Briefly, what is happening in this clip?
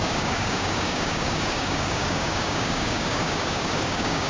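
Fast whitewater of the Stroudwater River rushing over and around boulders close by, with a waterfall spilling over a dam just upstream: a loud, steady rush of water that does not change.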